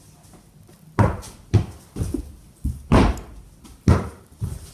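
A small ball kicked and bouncing on a plywood floor in play: about six sharp thuds spread over four seconds, the loudest about three seconds in.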